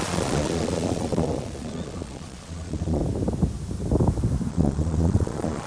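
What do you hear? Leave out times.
Ocean surf washing as a steady hiss.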